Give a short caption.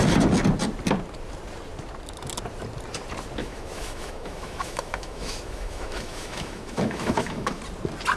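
Vehicle door and cab being handled as someone climbs in: scattered clicks and knocks.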